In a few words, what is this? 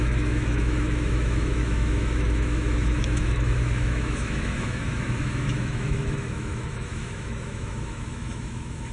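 rumble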